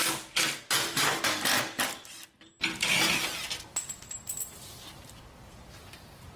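Cordless power tool run in short bursts, about three a second, backing out the bolts of a car's aluminium skid plate. After a short pause comes a longer, louder metallic clatter as the plate comes loose, and then a brief high ring.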